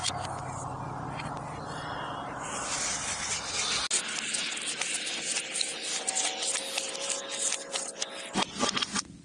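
A screwdriver and hands working on a push mower's handle bracket and metal deck: scraping and rubbing, with a quick run of sharp metal clicks about eight and a half seconds in and one more just before the end.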